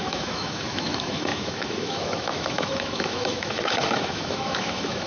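Macaques eating mango: a run of short wet smacks and clicks from biting and chewing the fruit, getting busier and loudest in a quick cluster about three and a half seconds in, over a faint steady hiss.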